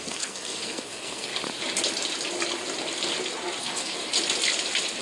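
Shower running: a steady spray of water with sharp spattering, heard through laptop speakers. It comes on abruptly.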